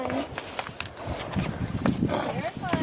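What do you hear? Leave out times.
Several saddle horses walking past in single file, their hooves clip-clopping irregularly on a dirt trail.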